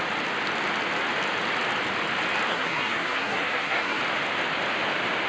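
Heavy typhoon rain pouring down in a steady, dense rush.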